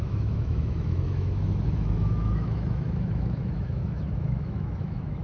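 A car driving past close by, heard as a steady low rumble of engine and tyres.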